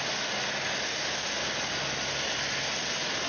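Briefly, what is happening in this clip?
Eurocopter EC135 T2+ helicopter on the ground during start-up, its twin Turbomeca Arrius turboshaft engines running with a steady high turbine whine over a hissing rush as the main rotor turns.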